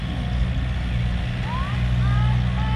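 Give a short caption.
A steady low engine drone runs throughout, with short high chirps scattered over it.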